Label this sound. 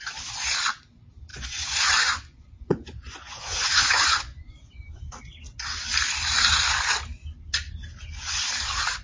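trowel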